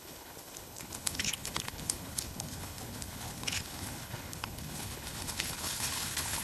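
Dry palm fronds burning in an open fire: a steady low rush of flame with scattered sharp crackles and pops.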